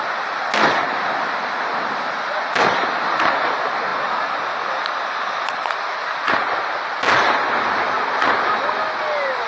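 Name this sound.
fireworks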